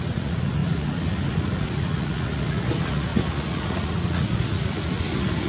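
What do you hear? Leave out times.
Steady low rumbling background noise, with no calls from the monkeys.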